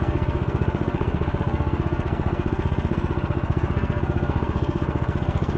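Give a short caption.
Motor Sich motorbike engine running at a steady, even speed, with no revving up or down.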